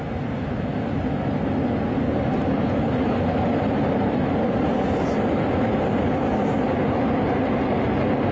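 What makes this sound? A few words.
vehicle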